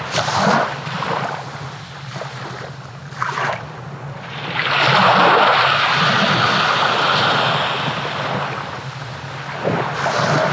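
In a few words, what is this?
ocean waves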